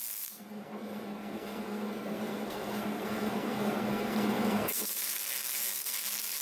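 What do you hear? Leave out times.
Wire-feed welder welding on steel square tubing.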